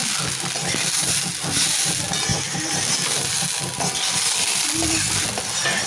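Raw gobindobhog rice being fried in oil with whole spices in an iron kadai, stirred and tossed with a wooden spatula. The grains rustle and scrape against the pan over a light sizzle, with brief swells of hiss at the start and about one and a half seconds in.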